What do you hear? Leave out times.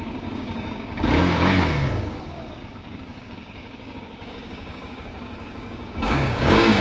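Suzuki DR-Z400SM's 398 cc single-cylinder four-stroke engine idling steadily.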